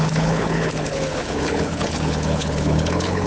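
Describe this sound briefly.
Off-road 4x4 engines revving up and down over and over as they pull through mud, the pitch rising and falling in long swells.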